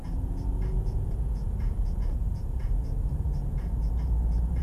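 Car engine and road rumble heard from inside the cabin as the car accelerates, the engine note rising early on and the rumble growing louder toward the end. A faint regular ticking runs along with it, about three ticks a second.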